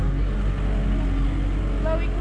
Ribena Girl - The Cross, Worcester, UK
A girl advertises a soft drink in the busy pedestrian area of the city.